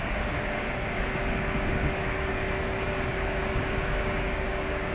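Ship's engines and machinery running, a steady loud drone with a constant hum over a rumble.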